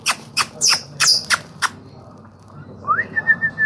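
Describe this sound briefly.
Caged pet parrot.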